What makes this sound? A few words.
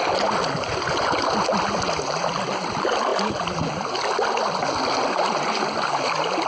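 lapping water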